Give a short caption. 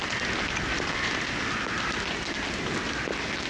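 Campfire of wet wood crackling.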